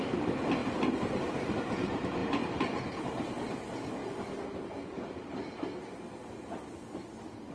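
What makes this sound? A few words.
electric train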